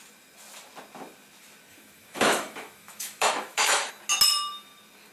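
Plastic lid of a flour tub being prised off and handled, a short run of loud clattering knocks about two and a half to four and a half seconds in, ending in a sharp, ringing metallic clink.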